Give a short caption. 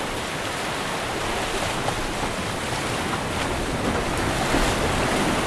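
Ocean surf: waves breaking and washing ashore in a steady rush.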